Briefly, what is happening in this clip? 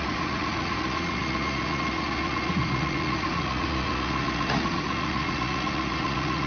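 Garbage truck's engine idling steadily.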